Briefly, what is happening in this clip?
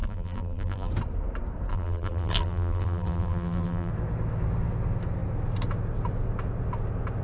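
Volvo FH460 truck's six-cylinder diesel engine running at low speed, heard from inside the cab.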